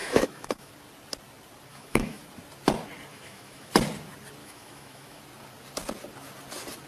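A series of sharp knocks and thumps, a quick cluster at the start and then three single ones about a second apart, each dying away briefly, followed by softer rustling near the end.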